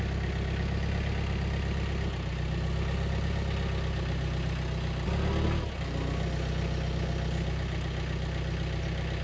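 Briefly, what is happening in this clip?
A large engine running steadily at a low, even pitch.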